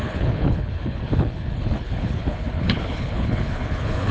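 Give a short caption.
Four-wheel-drive SUV engine running as the vehicle drives over soft, dry desert sand, with wind buffeting the hood-mounted microphone.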